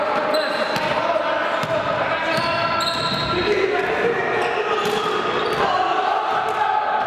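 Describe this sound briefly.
A basketball bouncing and knocking on a hardwood gym floor, with players' indistinct voices echoing in the large hall.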